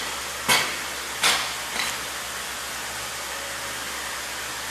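A large cleaver-like knife chopping into the rib bones of a bluefin tuna side: two sharp chops under a second apart, then a lighter third, over a steady background hiss.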